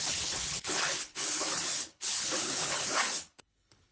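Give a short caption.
Compressed-air blow gun hissing in several long bursts as it blows dust off a wooden dresser. After a pause, a hammer strikes a chisel in quick runs of sharp taps, chipping old wood from inside the dresser frame.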